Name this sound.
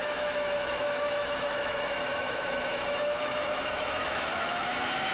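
vehicle engine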